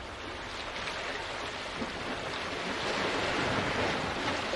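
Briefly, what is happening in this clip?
Sea surf washing and splashing against the rocks of a jetty, with some wind on the microphone.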